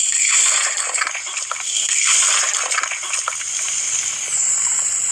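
A glossy yellow slime squeezed and pressed between two hands, making wet squishing and crackling sounds.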